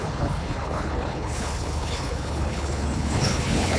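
City bus engine running with road noise, heard from inside the passenger cabin as the bus drives; the rumble grows a little louder near the end.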